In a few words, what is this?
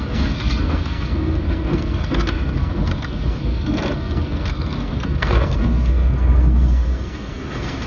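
tram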